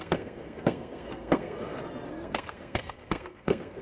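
Aerial fireworks bursting overhead: a rapid, irregular run of about a dozen sharp bangs and pops, with crackling between them.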